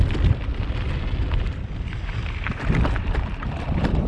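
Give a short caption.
Wind buffeting the camera microphone as a bicycle rolls along a dry gravel track, with a steady low rumble and scattered small crunches and clicks from the tyres on the stones.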